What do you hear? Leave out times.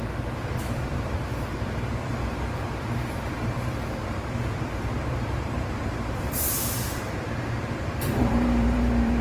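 Inside an MTR East Rail Line mid-life refurbished electric train: a steady low rumble.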